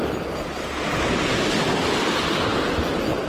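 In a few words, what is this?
waves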